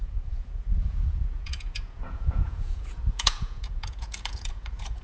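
Door lock and key being worked: scattered metallic clicks and rattles of a key in the lock and the handle turning as the door is unlocked and opened, over a low rumble.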